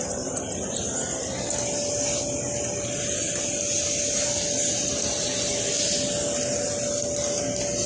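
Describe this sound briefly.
Canister vacuum cleaners running steadily on carpet.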